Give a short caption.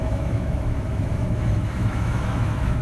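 Car driving, heard from inside the cabin: steady engine and tyre rumble.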